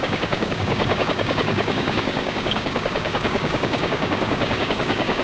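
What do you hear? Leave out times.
Helicopter rotors beating in a rapid, even rhythm over engine noise, steady throughout.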